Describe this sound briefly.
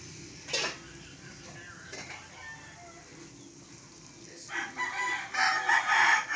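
Rooster crowing.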